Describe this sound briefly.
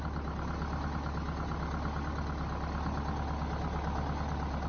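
Detroit Diesel 8V71 two-stroke V8 diesel idling steadily, running again after its emptied fuel system was primed by hand.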